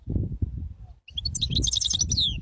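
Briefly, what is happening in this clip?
Caged European goldfinch singing.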